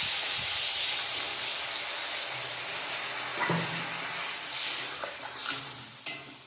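Water poured into a hot kadai of oil-fried, spiced potatoes and stems hits the hot pan and sets off a loud hiss and sizzle that starts suddenly and slowly dies down as the curry's gravy begins. Near the end a metal spatula stirs and knocks against the pan a few times.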